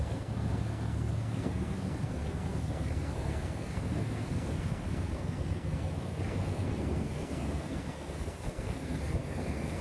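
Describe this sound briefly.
Wind buffeting the microphone, a loud, steady low rumble, over sea water washing against the rocks of a breakwater.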